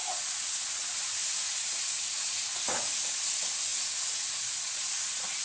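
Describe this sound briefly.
Fish head frying hard in hot oil in an aluminium kadai: a steady sizzle, broken by a few scrapes and knocks of the spatula as the head is broken up and turned.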